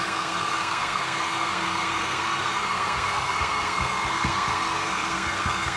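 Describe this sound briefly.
Handheld electric hair dryer running steadily on a setting, with a rush of air and a thin high whine. It is drying a coat of glue brushed over a paper napkin laid on cardstock.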